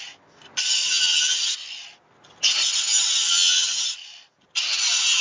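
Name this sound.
angle grinder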